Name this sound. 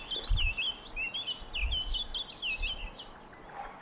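songbird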